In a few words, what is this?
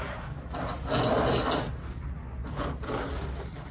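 carpet pad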